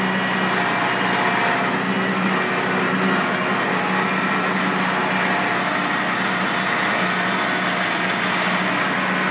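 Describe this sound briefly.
Kubota L4400 tractor's four-cylinder diesel engine running at a steady pitch under heavy load while dragging a large tree, the weight enough to lift the front wheels off the ground.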